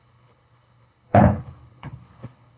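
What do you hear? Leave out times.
Kitchen handling sounds.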